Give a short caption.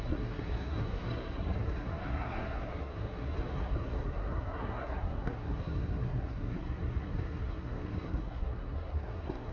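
Steady road and traffic noise from driving through city streets.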